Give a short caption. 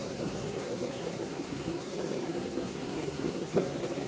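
Steady hum of running factory machinery, the large enclosed injection moulding machines of a plastics plant, with a steady pitched drone.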